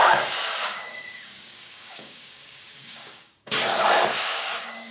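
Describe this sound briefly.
Hypertherm Powermax 30 XP plasma cutter on a CNC table cutting through the bottom of a steel NEMA 1 electrical enclosure.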